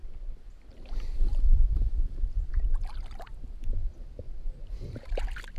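Shallow creek water sloshing and splashing in three bursts, the loudest near the end as a rock bass is released by hand into the water, over a low rumble.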